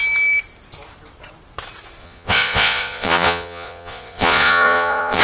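A shot timer gives one short, high beep. About two seconds later a Glock 19 9mm pistol fires four or five shots at steel plates. The hits clang, and the plates ring on after the later shots.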